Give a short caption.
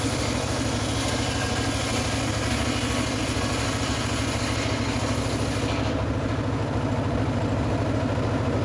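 Engine-driven homemade circular sawmill running steadily, its large blade ripping sengon logs into beams.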